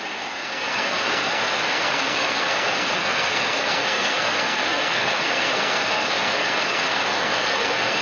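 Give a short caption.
A continuous-motion form-fill-seal packaging machine for microwave popcorn bags running at speed: a steady, dense mechanical whir with no distinct beat.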